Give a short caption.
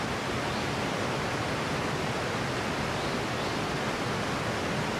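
Steady rush of water from a mountain stream tumbling over rocks.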